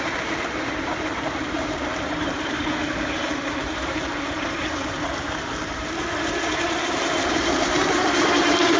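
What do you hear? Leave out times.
Several Pro Boat Recoil electric RC speedboats racing, their brushless motors and propellers whining steadily with small shifts in pitch.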